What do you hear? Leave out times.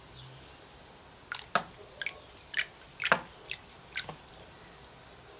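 Metal rods and wire hooks clicking and knocking against plastic tub rims and each other as plating parts are handled, with a few light drips of liquid.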